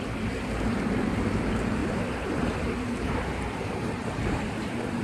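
Steady rushing background noise of a small river flowing, mixed with wind on the microphone, even and unbroken throughout.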